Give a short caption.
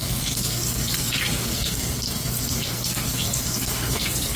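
Potato pancakes (draniki) frying in a pan of oil: a steady quiet sizzle with scattered small pops and crackles.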